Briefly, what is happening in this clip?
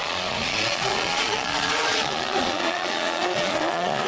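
Two drift cars in a tandem run, their engines revving up and down again and again over screeching tyres, growing louder as they come closer.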